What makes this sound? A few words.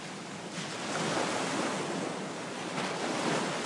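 ocean waves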